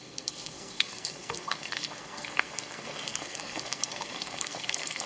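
Gram-flour-battered salmon pieces going into hot vegetable oil in a countertop deep fryer. The oil bubbles and crackles with a steady hiss that grows louder as more batter hits the oil.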